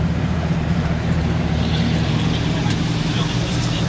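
A steady low machine hum under a constant haze of indistinct background voices.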